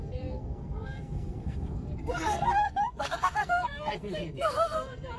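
Steady low rumble of a coach bus on the move, heard from inside the passenger cabin. Several women talk over one another and laugh over it from about two seconds in.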